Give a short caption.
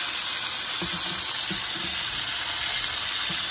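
Pompano fillets frying skin-side in a hot nonstick pan, a steady sizzle.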